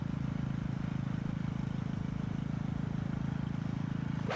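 A steady low mechanical hum throughout, then, about four and a half seconds in, a single sharp crack as a golf club strikes the ball out of dry, leafy rough: a committed full swing.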